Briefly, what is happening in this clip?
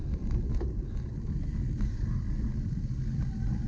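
Cyclocross bike ridden over rough race ground, picked up by a camera on the bike: a steady low wind rumble on the microphone with tyre noise, and scattered clicks and knocks as the bike jolts.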